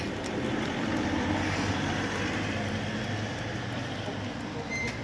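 Steady street traffic noise with a continuous low engine hum.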